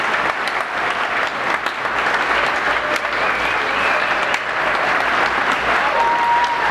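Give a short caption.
Audience applauding steadily, with a few cheers rising above the clapping.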